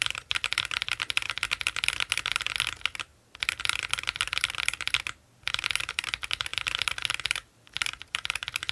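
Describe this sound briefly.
Akko Lavender Purple tactile mechanical key switches being pressed in quick runs of keystrokes, with the clack kept low in pitch and on the quiet side.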